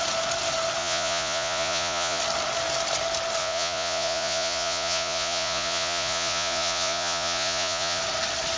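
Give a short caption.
Electric power trowel running steadily on fresh concrete: a constant motor whine over the hiss of its four blades sweeping the wet surface.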